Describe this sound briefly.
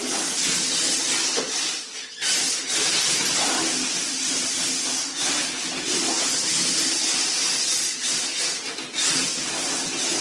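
A stock HPI Sprint 2 Flux RC drift car with a 5700kV brushless motor, running on a tiled floor: hiss of the hard T-drift tyres sliding over the tiles, mixed with the electric motor's whirr. The hiss runs steadily, broken by a few short drops where the car lets off.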